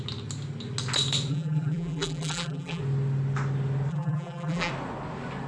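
Scattered sharp crunches and clicks, the loudest about a second in, of a hard, stone-like morsel being bitten and chewed, over a steady low hum.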